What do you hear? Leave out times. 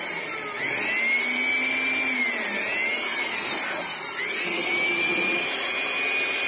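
High-speed electric motor of a handheld cleaning tool running at full speed while clearing dust from inside an air-conditioning unit. Its whine dips and climbs again several times.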